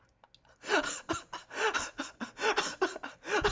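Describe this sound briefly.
People laughing hard.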